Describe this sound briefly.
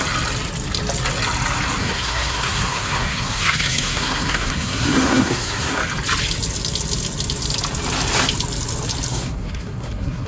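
Faucet water running into a deep porcelain utility sink as a plastic basin is rinsed.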